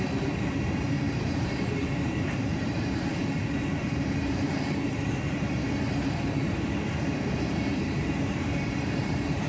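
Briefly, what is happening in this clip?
Railroad tank cars of a unit oil train rolling steadily past, a continuous rumble of steel wheels on rail.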